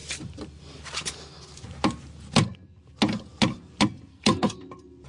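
About eight sharp metal whacks, unevenly spaced, as a screw threaded into a broken, rust-seized ABS wheel speed sensor is worked to pull the sensor's remains out of the wheel hub.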